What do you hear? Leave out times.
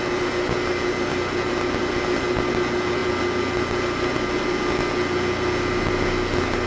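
A small electric motor running steadily, a constant whir with a steady hum, unchanged in pitch.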